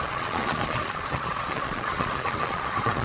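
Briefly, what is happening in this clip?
ICF passenger coaches running at speed on the track, a steady rolling rumble of wheels on rail with the clickety-clack of the rail joints.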